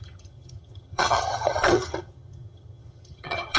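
Kitchen tongs clattering and scraping against a stainless steel pot while spaghetti is lifted out of the water: one burst about half a second in ending with a sharp knock, and a shorter one near the end.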